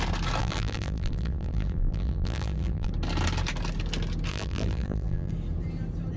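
Small clicks, taps and rattles of makeup items being handled and rummaged through, with a sharp click about three and a half seconds in, over the steady low hum of a car.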